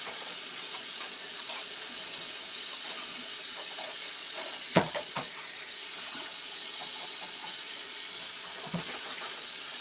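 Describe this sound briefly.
Kitchen tap running steadily into a stainless-steel sink while dishes are washed and handled.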